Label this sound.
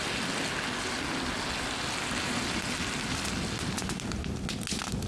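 campfire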